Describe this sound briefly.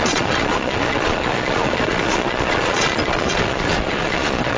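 Steam locomotive 'Spreewald' running along the track: a steady rumble of the turning wheels and motion work, with scattered sharp clicks and knocks.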